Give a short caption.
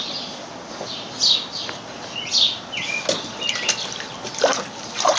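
Water splashing in a plastic kiddie pool as a raccoon wades and paws at it.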